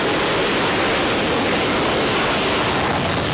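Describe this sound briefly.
Fighter jet's engine running at high power on its takeoff roll.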